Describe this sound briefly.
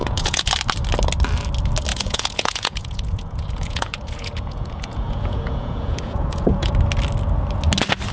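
A car tyre rolling slowly onto plastic objects and crushing them.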